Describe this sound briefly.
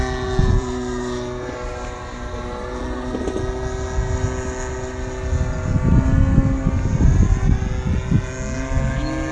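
DLE 20cc single-cylinder two-stroke gasoline engine of a radio-controlled Rans S-20 Raven model plane running in flight overhead: a steady propeller drone over a low rumble.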